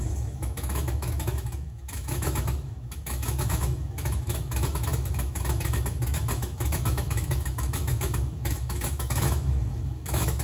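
GM LS6 V8 engine running with a fast, dense knocking through its low exhaust note and a few brief dips in level, which the owner takes for a rod knock.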